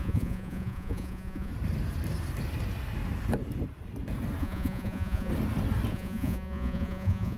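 Street traffic noise, a steady low rumble, with a single sharp knock about a third of the way in and a motor vehicle engine passing close near the end.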